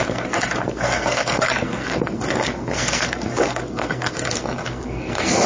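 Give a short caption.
Close-miked chewing of food: small wet mouth clicks and soft crunches.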